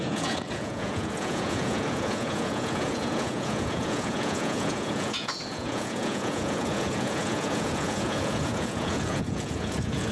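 Truck-mounted borewell drilling rig running: a loud, steady mechanical din, with one sharp knock about five seconds in.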